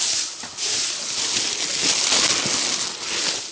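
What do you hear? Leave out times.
Dry loose hay rustling and crunching as it is gathered up by hand and stuffed into a sack. There are a few louder surges of rustling.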